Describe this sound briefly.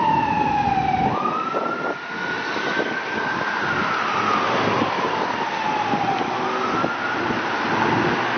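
2021 Spartan MetroStar fire engine pulling out with its engine running.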